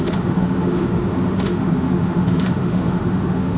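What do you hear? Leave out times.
Steady low hum of indoor room tone, with a few faint ticks now and then.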